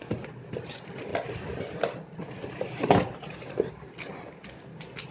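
Hands handling packaging in a cardboard box: rustling and crinkling of tissue paper and plastic wrap with light cardboard knocks and scrapes, and one louder knock about three seconds in.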